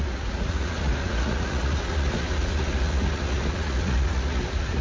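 Steady rumble and hiss of a car driving slowly, engine and tyres on a wet road.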